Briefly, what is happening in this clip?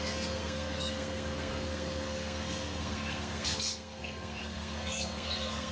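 Steady low mechanical hum with short, high-pitched wild bird chirps over it.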